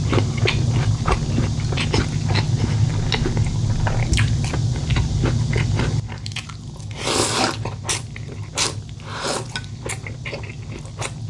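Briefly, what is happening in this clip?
Close-miked eating: steady chewing with crisp, crunchy bites and small mouth clicks, with a couple of louder, longer noisy bursts.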